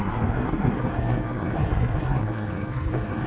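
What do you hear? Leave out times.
Steady low noise of riding through street traffic: wind on the microphone and road noise from the moving vehicle carrying the camera, with motorbikes passing close by.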